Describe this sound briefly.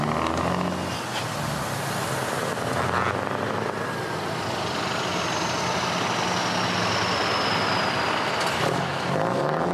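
Heavy trucks' diesel engines running as the trucks drive past one after another, the engine pitch rising and falling as they pull away and pass.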